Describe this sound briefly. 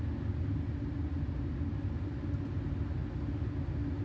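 Blower fan of a lab flow hood running: a steady, low-pitched whoosh with a faint hum, and a few faint clicks.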